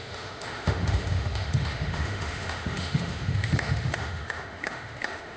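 Table tennis ball clicking off bats and the table in a rally, then about six sharp ball bounces, roughly three a second, near the end.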